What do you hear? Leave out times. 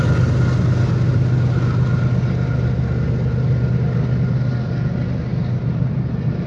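Empty BNSF unit grain train moving away: a steady rumble with a low hum, slowly fading and growing duller as it recedes.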